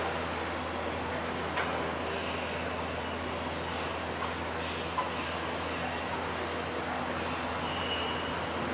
L'Aquila, cantoni - 2017-05-29 07-4 Cantoni